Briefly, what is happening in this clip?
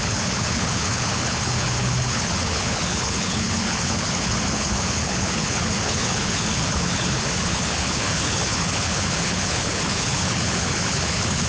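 Honeybees buzzing at a nuc hive entrance: a steady low hum that swells now and then as bees fly close. A steady high thin tone runs behind it.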